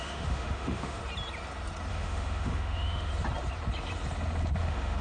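Safari vehicle's engine idling with a steady low rumble, under a few short, high, upward-gliding bird chirps and a sharp knock near the end.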